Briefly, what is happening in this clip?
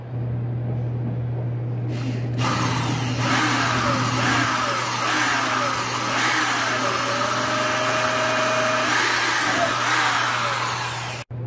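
Handheld power drill boring small pilot holes through an MDF drawer front.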